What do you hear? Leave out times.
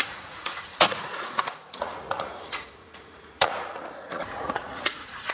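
Skateboard wheels rolling on concrete, broken by about seven sharp cracks and clacks as the board pops, lands and hits the ground during tricks.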